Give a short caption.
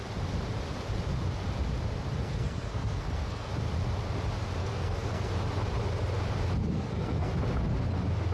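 Diesel-hauled container freight train passing.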